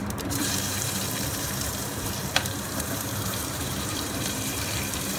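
Sliced onions dropped into hot ghee and oil in an aluminium pressure cooker, sizzling steadily. It starts suddenly with a loud hiss under half a second in, after a few sharp crackles of the spices. There is a single sharp click near the middle.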